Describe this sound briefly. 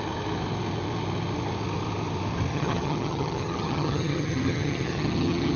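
Diesel engine of a Case backhoe loader running with a steady low drone while the machine works its front bucket through soil.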